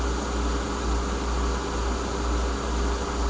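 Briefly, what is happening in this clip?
Steady low hum with an even hiss and a faint steady tone: constant background noise with no distinct event.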